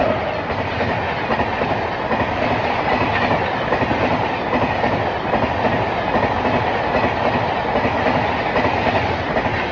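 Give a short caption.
WAP-7 electric locomotive hauling an express train passing close at speed.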